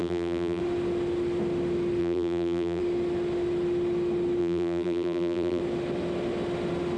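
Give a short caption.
Mobile grain-rolling lorry running steadily, sucking barley from the heap through its intake hose and rolling it, with a constant machine hum over the rush of grain and air.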